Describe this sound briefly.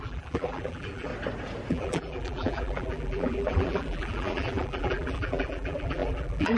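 Handling of a cabin door and camera: scattered sharp clicks and knocks over a steady low rumble.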